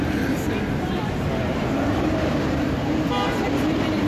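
Busy city street traffic with passers-by talking, and one short horn toot about three seconds in.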